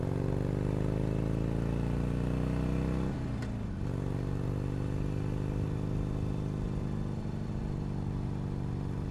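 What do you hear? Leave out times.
Harley-Davidson Iron 883's air-cooled 883 cc V-twin engine under way.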